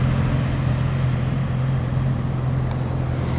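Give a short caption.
Modern MINI cars driving slowly past one after another, engines running at low speed with tyre noise on tarmac.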